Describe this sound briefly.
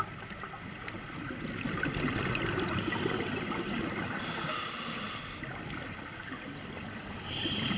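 Scuba diver breathing through a regulator underwater.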